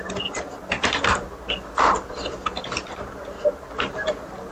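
Typing on a computer keyboard: irregular keystrokes, single clicks and short runs with pauses between them.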